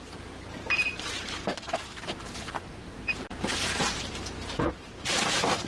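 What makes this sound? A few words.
infrared thermometer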